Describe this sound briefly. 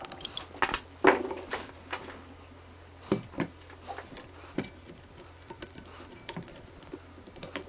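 Irregular light clicks and taps from an RK-9 polymer pistol grip being handled and fitted onto a Vityaz-SN submachine gun.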